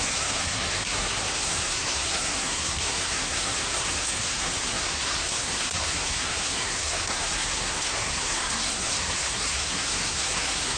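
Steady rain, an even hiss of drops on a surface, with a few isolated sharp crackles, from a rain-and-fireplace ambience track.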